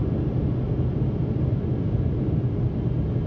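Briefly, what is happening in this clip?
Steady cabin rumble of a Boeing 777-300ER in flight: its General Electric GE90 engines and the rushing airflow, heard from a window seat beside the engine during the descent.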